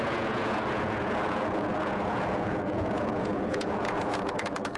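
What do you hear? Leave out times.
Hybrid rocket motor igniting suddenly at liftoff and firing loudly as the rocket climbs away, the roar sweeping down in pitch.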